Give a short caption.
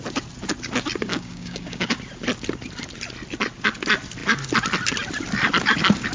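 Ducks quacking.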